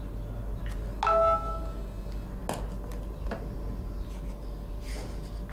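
A mobile phone's text-message alert: one short pitched chime about a second in, followed by a few clicks and knocks as the phone is picked up and handled.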